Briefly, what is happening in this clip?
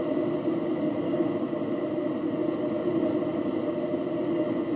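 Homemade forced-air turbo stove burner running at a small flame: a steady roar of blown combustion, even in level throughout.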